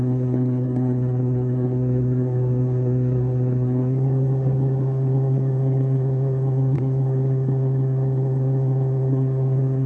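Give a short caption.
Model airplane's motor and propeller droning steadily at a constant throttle, recorded on board.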